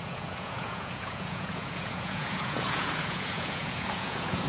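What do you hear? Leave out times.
Steady water noise with splashing as Canada geese run and flap across the surface of a pond and land.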